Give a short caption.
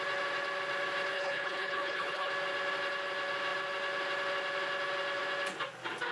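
Old manual lathe running at steady speed with an aluminum billet spinning in the chuck, its headstock giving a steady whine of several even tones.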